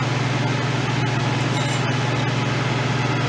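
Steady low hum over a faint even hiss, kitchen room tone with no other sound standing out.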